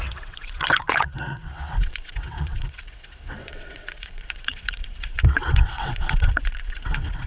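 Splashing as an action camera is plunged under the sea surface about half a second in, then the muffled underwater sound of water moving around the camera housing, with low thumps around the middle and scattered sharp clicks.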